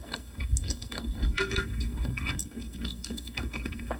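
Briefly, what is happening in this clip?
A person chewing gambas al ajillo quietly, with scattered small clicks of a fork and chopsticks against the metal pan.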